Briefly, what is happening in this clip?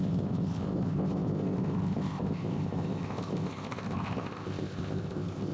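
Several motorcycles riding past on a road, their engines giving a steady, loud drone.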